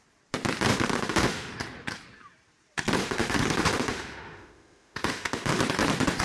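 Aerial fireworks display: three volleys of rapid, rattling bangs about two and a half seconds apart, each a dense string of sharp reports that trails off.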